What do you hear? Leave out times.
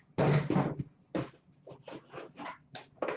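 Handling of cardboard boxes: a string of knocks and scrapes.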